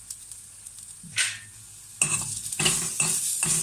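Tempering of mustard seeds, onion, dried chilli and curry leaves frying in oil in an aluminium kadai. A short loud sizzle comes about one and a half seconds in. From about two seconds on, a spatula scrapes and stirs the mix around the metal pan in quick strokes, about three a second.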